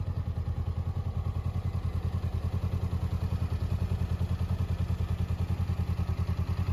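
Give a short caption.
Honda 400X motorcycle's 399 cc parallel-twin engine idling steadily.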